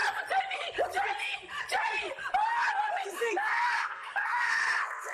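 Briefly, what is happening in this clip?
Two women screaming and shouting at each other in a fight, high-pitched yelled cries following one another without a break.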